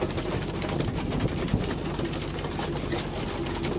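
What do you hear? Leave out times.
Steady noise of a fishing boat under way at sea, with engine, wind and water mixed, and many short knocks and slaps throughout.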